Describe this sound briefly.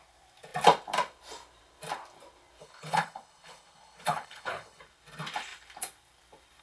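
Wood chisel paring into a wooden block by hand: about a dozen short scraping cuts at uneven intervals.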